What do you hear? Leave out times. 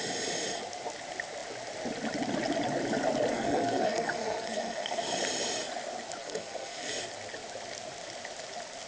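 Scuba diver's breathing through a regulator, heard underwater through the camera housing.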